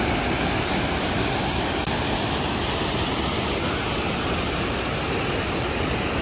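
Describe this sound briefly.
Steady rushing of a glacial mountain river flowing fast.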